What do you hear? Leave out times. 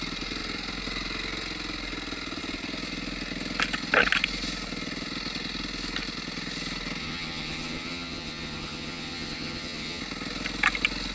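A Yamaha WR250F four-stroke enduro bike's engine runs at low, steady revs while picking its way along a technical trail.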